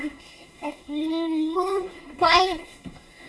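A young boy's voice: a short word, then a long drawn-out sung tone that rises slightly, then a short higher call.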